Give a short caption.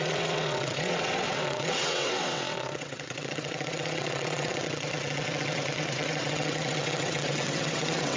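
Four-stroke 120cc drag-racing underbone motorcycle engine idling while staged to launch.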